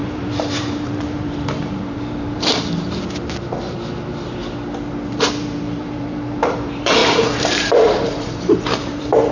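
Stifled laughter from people holding water in their mouths: short snorts and puffs of breath through the nose, a few at first and then coming quickly one after another in the last few seconds, over a steady hum.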